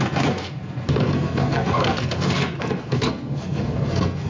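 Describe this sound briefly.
Unpacking and handling of clear plastic storage containers: bubble wrap and cardboard rustling and crinkling, with many short clicks and knocks of the plastic tubs and lids being opened, fitted and set down on a wooden countertop.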